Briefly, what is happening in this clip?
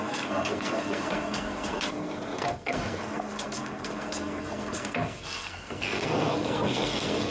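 Flatbed film editing table running film through its plates and rollers.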